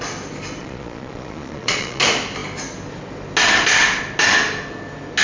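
A wrench banging on a metal pipe: about five irregular metallic clangs, each ringing briefly, the loudest two in the middle.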